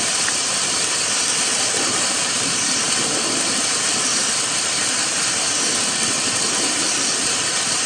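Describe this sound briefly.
A 36-inch Morning Glory stick sparkler burning with a faint, steady sizzle and hiss, with an occasional faint crackle of sparks.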